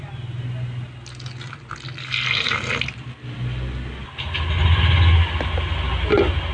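Handling noises at a blender jar full of chillies and shallots, with one sharp knock near the end; just before the end an electric blender starts, running steadily as it grinds the spice paste.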